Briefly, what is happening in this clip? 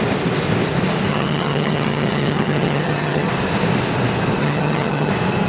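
New York City subway train moving past the platform, a steady running noise of wheels on rail.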